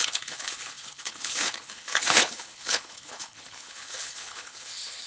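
Yellow padded paper mailer being torn open and handled, a run of irregular crinkling rips and rustles with the loudest about two and a half seconds in. Near the end comes a smoother, softer rustle as the paper-wrapped contents are pulled out.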